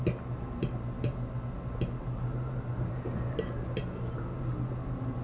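Eating sounds: a metal fork clicking against a plate and chewing, a few faint scattered clicks over a steady low hum.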